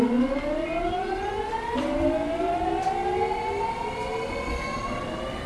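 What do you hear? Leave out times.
JR E217 series train's Mitsubishi GTO-VVVF inverter and MT73 traction motors accelerating.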